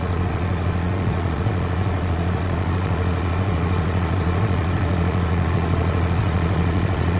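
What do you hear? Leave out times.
Hydraulic car-shell baler running steadily under load, its power unit humming as the press lids fold down and compact a scrapped car body.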